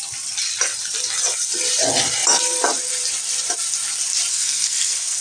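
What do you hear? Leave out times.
Ginger-garlic paste and green chillies sizzling in hot oil in a metal kadhai, stirred with a flat spatula that scrapes and knocks against the pan throughout.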